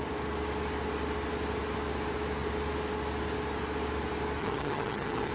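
Stationary diesel train's engines idling, a steady low rumble with a constant hum over it.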